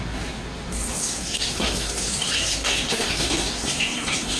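Cooking oil poured from a ladle into a warming metal pot, a steady pouring hiss starting about a second in, with a couple of light clinks of the ladle.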